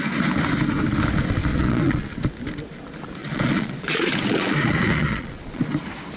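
Clothing rustling and shoes scuffing on a grassy rock bank as the angler crouches to the water's edge. About three and a half seconds in comes a short splashing burst as a largemouth bass is let go into the river.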